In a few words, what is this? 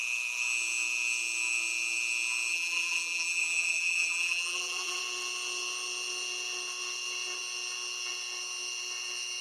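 rotary tool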